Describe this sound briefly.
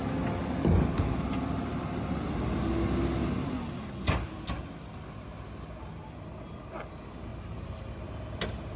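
New Way rear-loader garbage truck running, its hydraulic packer whining steadily in several long stretches over the engine's drone as the load is compacted. Sharp bangs come now and then as carts are tipped and knocked against the hopper.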